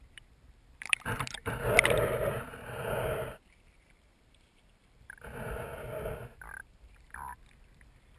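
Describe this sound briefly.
Water sloshing, splashing and gurgling around a camera held at the river surface as it dips under and comes back up, in several bursts with quiet gaps between.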